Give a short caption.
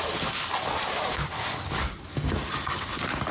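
Large diamond painting canvas with its plastic cover film crinkling and rustling as it is handled and pressed flat by hand, with several short sharp crackles.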